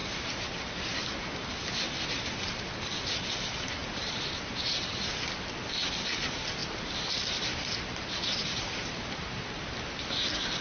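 Two knitting needles working yarn stitch by stitch: faint, irregular short scrapes and light clicks.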